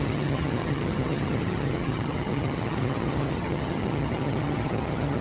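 Steady rumble of a freight train's aggregate hopper wagons rolling over the track as the tail of the train passes and draws away.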